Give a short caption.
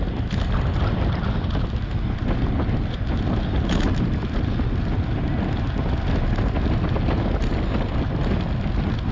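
Wind buffeting a bike-mounted camera microphone at racing speed of about 24 mph, a loud, steady rumble with a few sharp clicks from the bike and road.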